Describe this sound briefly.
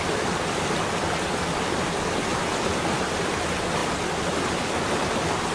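Decorative fountain's many water jets spraying up and falling back into a shallow pool, a steady splashing rush of water.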